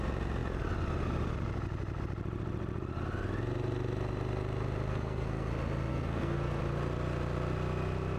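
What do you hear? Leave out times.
KTM 1290 Super Duke GT's V-twin engine running steadily under way.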